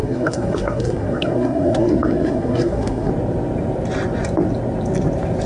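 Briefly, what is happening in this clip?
Pomeranian puppy chewing on a treat: faint, scattered small clicks and crunches from its mouth, with a couple of sharper clicks.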